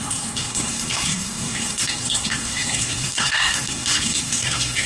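Chopped onion sizzling and crackling in hot cooking oil in a non-stick frying pan, just after being added, with a few louder crackles about two and three and a half seconds in.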